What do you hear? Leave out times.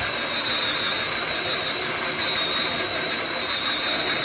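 Cordless drill running steadily under load, driving a Bosch multi-blade hole saw through a wooden board. Its high motor whine holds on without a break and drops a little in pitch as the saw cuts.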